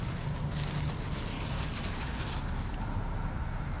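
A motor vehicle engine running steadily with a low hum, over general street noise.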